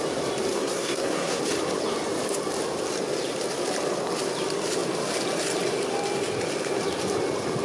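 Dry leaf litter crackling and rustling in scattered light clicks as macaques shift and crawl over it, over a steady outdoor background hum.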